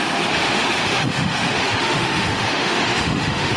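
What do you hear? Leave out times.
Water trickling quietly over a rolling granite sphere fountain.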